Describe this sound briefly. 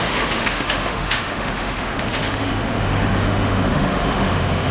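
High-reach demolition excavator's diesel engine running steadily while the machine tears into a concrete building, with repeated crunching and cracking of breaking concrete and falling debris.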